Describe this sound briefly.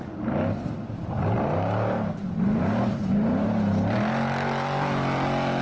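Formula Offroad hill-climb buggies' high-horsepower engines revving hard, pitch rising and falling over and over as the throttle is worked on steep dirt hill climbs.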